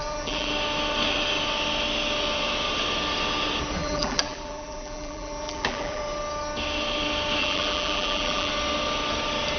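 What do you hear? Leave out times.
Flour-mill roller renewing machine working a mill roll: a steady motor hum.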